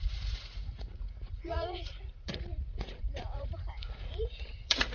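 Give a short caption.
Several scraping, crunching strokes of a shovel blade digging into loose dry soil, over a steady low wind rumble, with children's voices here and there.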